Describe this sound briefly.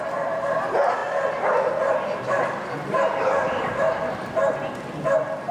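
A dog barking and yipping repeatedly, with people talking in the background.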